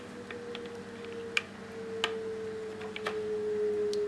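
Silicone spatula scraping carrot purée out of a glass jar into a ceramic bowl, with scattered sharp clicks and knocks as it taps the glass and the bowl rim. Underneath runs a steady tone that sinks slightly in pitch and stops near the end.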